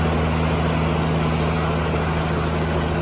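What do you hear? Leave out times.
Fishing boat's inboard engine running steadily at cruising speed, a low even drone.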